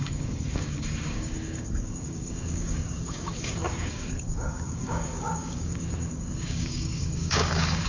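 Wind rumbling on the microphone, and a crab net splashing into the water about seven and a half seconds in.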